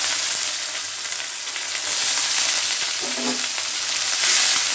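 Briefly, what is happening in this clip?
Rohu fish steaks frying in hot oil in a metal kadai: a loud, steady sizzle that swells and eases.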